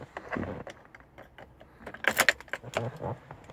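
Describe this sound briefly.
Key ring jangling and clicking as the ignition key is put in and turned in a 2014 GMC Sierra.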